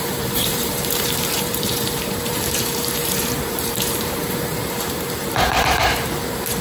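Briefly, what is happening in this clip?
Serving spoon scooping moist chicken pot pie filling into a pie crust, with faint wet scrapes and squishes over a faint steady hum.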